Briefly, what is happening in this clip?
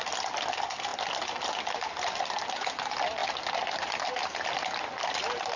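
Hooves of a column of ridden horses clip-clopping at a walk on asphalt, many overlapping steps in an irregular patter, with onlookers talking underneath.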